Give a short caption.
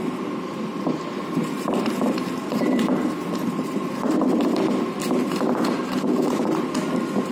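Thermal receipt paper being wound tightly by hand around a marker pen as its core.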